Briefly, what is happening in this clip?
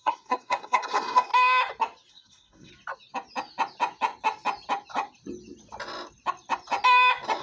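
Chickens clucking in rapid runs, with several longer, louder harsh calls from a hen sitting on eggs as she is disturbed.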